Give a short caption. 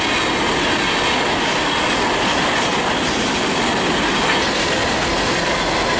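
Freight train of coal hopper cars rolling past at speed, a steady loud rumble and clatter of steel wheels on the rails.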